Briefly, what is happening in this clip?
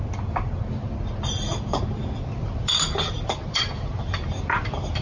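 Ceiling fan housing pieces clinking and rattling against each other as they are handled and fitted together while a wire is threaded through them: a scatter of sharp, irregular clinks.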